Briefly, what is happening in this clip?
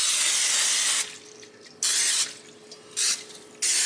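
Aerosol cooking spray can hissing as it coats a glass baking dish.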